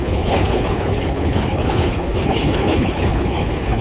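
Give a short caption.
Inside an R160B Siemens subway car running between stations: a steady rumble of wheels on rails, with scattered clicks and clunks over rail joints.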